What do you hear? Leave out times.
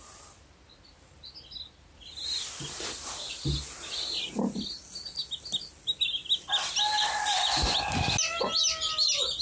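Newly hatched Cheonggye chicks peeping in quick runs of short high chirps.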